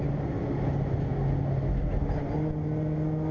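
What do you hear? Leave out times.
BMW Compact race car's engine heard from inside the stripped cabin, running hard under load. Its pitch climbs and drops several times as the driver brakes and shifts gears, over a steady rush of road and wind noise.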